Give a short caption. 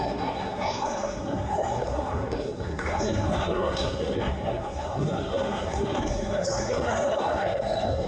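Basketball game sounds in a large gym: a ball bouncing on the hardwood with indistinct voices of players and spectators echoing around the hall.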